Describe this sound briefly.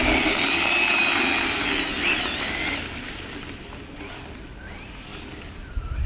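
Electric motor and gear drive of a Tamiya DF-03Ra 4WD radio-controlled rally car whining, rising and falling in pitch as the car speeds up and slows on snow.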